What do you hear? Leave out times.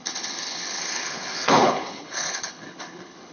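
Scuffing and handling noise as a handheld camera moves down a hallway.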